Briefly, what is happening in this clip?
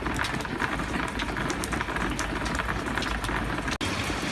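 Hard rain.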